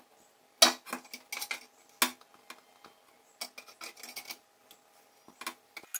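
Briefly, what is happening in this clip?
A metal hand tool clicking, tapping and scraping against an old copper box, with a faint metallic ring after the sharper knocks. Later comes a busier stretch of scraping and small ticks as small metal pins are worked out of the box.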